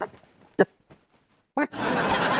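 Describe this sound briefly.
Short broken bursts of a man's voice, like grunts and chuckles.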